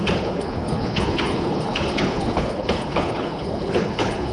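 Small 0-4-2 tank steam locomotive on the move at low speed: a steady rumble with a regular clatter of sharp clicks, about two or three a second and often in pairs.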